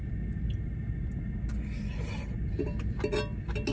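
A metal utensil clinking several times against a cast iron skillet in the last second and a half, over a steady low hum of a generator running.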